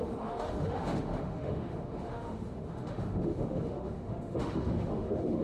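Candlepin bowling alley: a steady low rumble of balls rolling down wooden lanes, with voices talking in the background.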